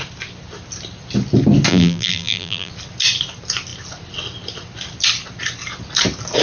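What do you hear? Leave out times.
Close-up mouth sounds of a person eating seafood boil.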